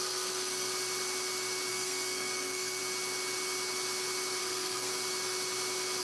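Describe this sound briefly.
Air track's blower running: a steady rush of air with a constant whine of several fixed tones.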